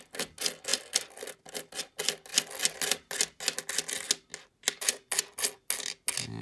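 Nickels clinking and clattering against each other and a hard tabletop as a stack of them is spread out by hand: quick irregular clicks, several a second, stopping just before the end.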